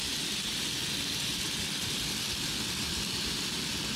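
Model freight cars rolling along plastic sectional track, a steady faint hiss of small wheels on the rails over a low, uneven rumble.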